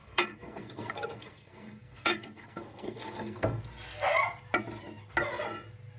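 Wooden spoon stirring watery potato-and-chicken curry in a metal cooking pot, knocking and scraping against the pot with the liquid sloshing, in a run of sharp irregular knocks. This is the water just added being mixed into the fried masala to make the gravy.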